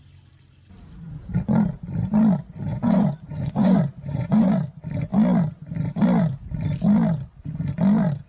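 Leopard giving its sawing call: a steady series of about ten loud, rasping grunts, roughly one and a half a second, starting about a second in.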